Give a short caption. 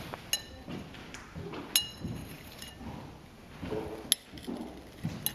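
A spoon tapping on ceramic bowls and plates, about four sharp clinks.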